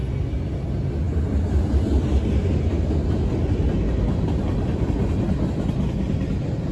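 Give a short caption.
Freight cars of a CSX manifest train rolling past, with steady steel-wheel-on-rail noise.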